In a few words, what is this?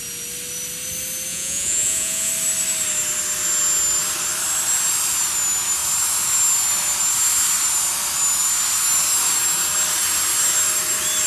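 ducted fan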